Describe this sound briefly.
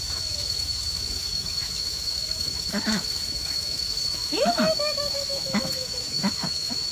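Steady high-pitched insect drone.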